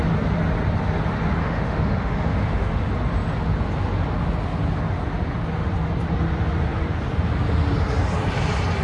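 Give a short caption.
Steady highway traffic noise: a continuous low rumble from cars and trucks on the interstate and its overpasses.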